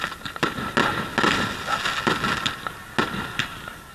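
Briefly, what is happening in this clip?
Fireworks going off.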